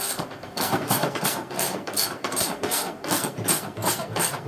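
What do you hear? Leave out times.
Rapid, even clicking of a socket ratchet undoing the bolts that join the two halves of a washing machine's plastic outer tub, breaking off briefly a few times as the tool is moved to the next bolt.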